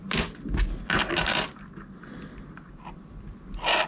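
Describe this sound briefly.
Hands working fishing line and hooks while tightening a figure-eight knot: scattered short rustles and clicks.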